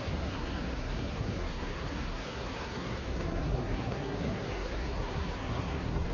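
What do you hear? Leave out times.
Steady heavy rain: a dense, even hiss of falling water with a deep low rumble underneath.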